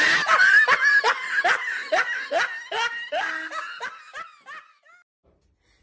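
A man laughing hard in a run of repeated falling "ha" bursts, about two or three a second, that fade away over about five seconds.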